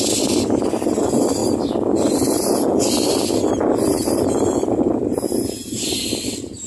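Common myna nestlings begging for food: a run of harsh, hissing calls, about one a second, from the hungry chicks gaping in the nest.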